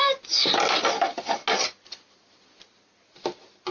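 Handling noise and a light metallic clatter as a pair of scissors is picked up off a wooden floor and yarn is pulled. A brief rising vocal sound comes first. The sound dies away after about two seconds, leaving a couple of soft clicks near the end.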